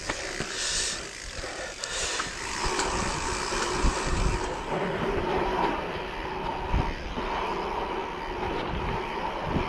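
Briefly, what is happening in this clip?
Mountain bike rolling over a rough trail: tyres on dirt and stones and the bike rattling.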